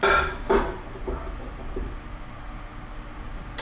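A plate set down on a microwave oven's glass turntable: two sharp clinks with a brief ring, about half a second apart near the start, then one light click near the end.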